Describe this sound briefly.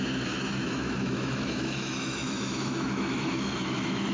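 Bombardier Dash 8 Q400 turboprop taxiing.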